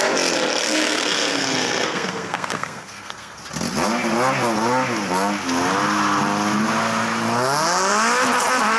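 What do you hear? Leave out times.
A Chevrolet Camaro's engine accelerating away, its pitch rising and falling through the gears and fading out.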